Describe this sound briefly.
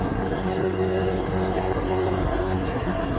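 Droning of a distant engine over steady outdoor noise.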